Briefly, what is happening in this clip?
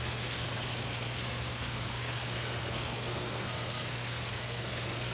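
Steady, even hiss with a constant low hum underneath, unchanging throughout.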